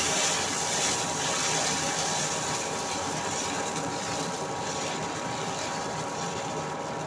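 Dosa batter sizzling on a hot cast-iron tawa as it is poured and spread in a spiral with a ladle; the hiss is loudest at first and slowly dies down.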